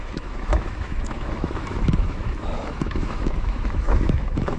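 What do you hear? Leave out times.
Footsteps on a rocky trail, with irregular knocks and clatter over a steady rush of outdoor noise.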